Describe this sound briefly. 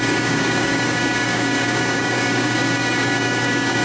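Okuma LB15 CNC lathe running under power with a smooth, steady hum and several high whining tones.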